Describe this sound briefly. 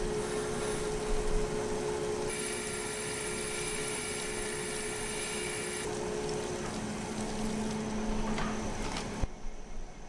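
Crankshaft grinder's wheel grinding down the outside edge of a stainless valve head: a steady grinding hiss.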